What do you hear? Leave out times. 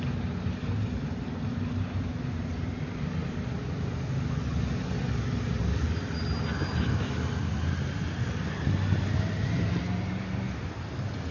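City street traffic with a heavy vehicle's engine running close by, a steady low rumble.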